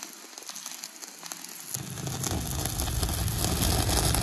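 Chicken pieces sizzling and crackling on a miniature wire grill over a small open fire. About two seconds in, a low rumble grows louder under the crackle.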